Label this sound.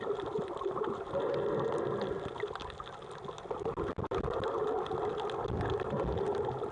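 water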